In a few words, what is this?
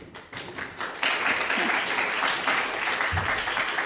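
applause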